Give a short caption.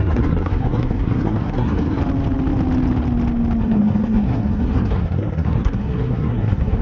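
Motorcycle engine heard onboard during a track lap under heavy wind rush.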